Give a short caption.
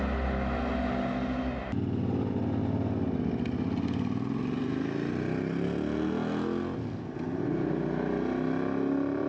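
Large-displacement motorcycle engines idling, revving and pulling away, their pitch rising and falling with the throttle, in a run of short clips with abrupt cuts between them.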